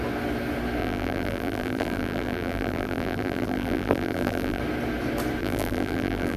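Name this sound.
mechanical hum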